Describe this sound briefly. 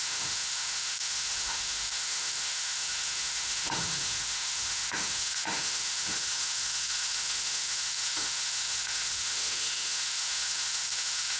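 Chopped onions and cashews sizzling in hot oil in a nonstick frying pan, a steady hiss as they fry toward golden brown.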